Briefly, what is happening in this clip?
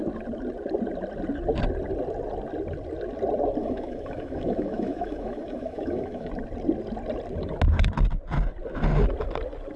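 Water churning through a fish-ladder pool, heard underwater: a rushing, gurgling noise that rises and falls.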